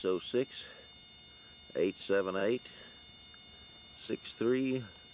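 Steady electrical mains hum with a thin high whine, under a man's voice speaking in short bursts.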